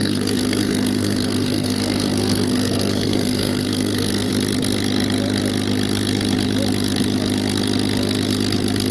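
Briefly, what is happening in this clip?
P-51D Mustang's Packard Merlin V-12 piston engine idling steadily on the ground, its pitch and level unchanged throughout.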